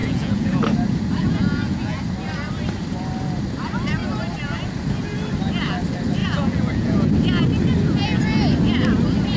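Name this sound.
outdoor ambience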